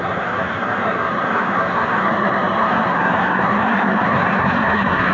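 A motor vehicle's engine and road noise, steady and growing gradually louder as it draws nearer.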